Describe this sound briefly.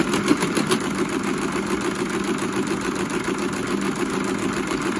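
Friden STW-10 electromechanical calculator running non-stop: a motor hum under a fast, even clatter of its gear train as it repeats subtraction cycles endlessly, stuck in a loop trying to divide by zero.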